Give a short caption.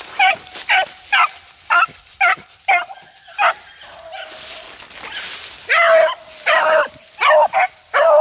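Beagle baying while running a swamp rabbit's scent trail.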